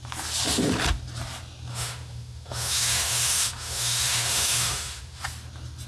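A paper journal being closed: the pages rustle and the covers meet with a soft thump about half a second in. Then hands rub and smooth across the kraft-paper cover for a couple of seconds, with a few small ticks near the end.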